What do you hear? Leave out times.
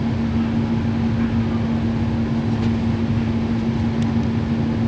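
Steady background hum with one constant low tone.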